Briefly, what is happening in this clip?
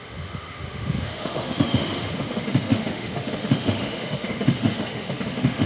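Electric multiple unit passing through the station at speed. A rumble builds as it approaches.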